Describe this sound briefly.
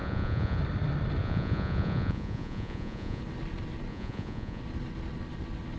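A 125 cc single-cylinder Bajaj Pulsar motorcycle accelerating hard from a standing start through the gears, heard from on board, with wind rushing louder as it nears top speed.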